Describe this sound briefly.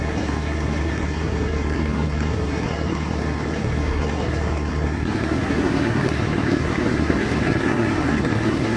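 Truck engine idling steadily.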